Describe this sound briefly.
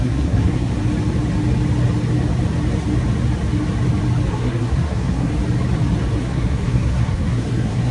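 Steady low mechanical hum with a faint hiss that stays even throughout.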